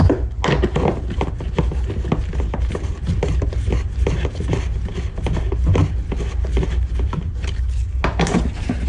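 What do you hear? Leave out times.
Hand work on an ATV's carburetor and airbox: irregular knocks, clicks and thunks of parts being handled and fitted, over a steady low hum.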